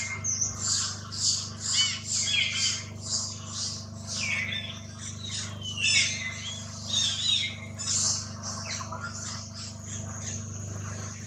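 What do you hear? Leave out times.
Many short, high-pitched chirping calls, each a quick falling note, repeated over and over with a steady low hum beneath.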